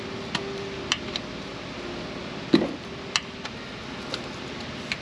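Scattered clicks and knocks of hands and tools working at a stuck plastic coolant bypass elbow held in with O-rings, the loudest knock nearly two and a half seconds in, over a steady low hum.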